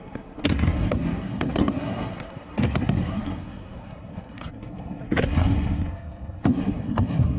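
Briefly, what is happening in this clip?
Aerial fireworks shells bursting.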